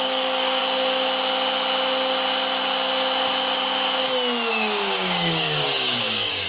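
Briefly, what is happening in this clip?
Spindle of a homemade CNC router running with its 3 mm end mill lifted clear of the wood, a steady whine.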